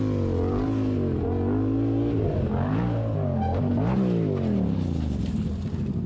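A motorcycle engine revving, its pitch rising and falling several times. About four and a half seconds in it settles into a fast, even pulsing run at low revs.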